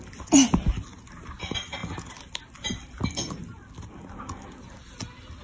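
Miniature schnauzer gnawing a knotted chew bone, with scattered crunching clicks every second or so. A short vocal sound comes just under half a second in.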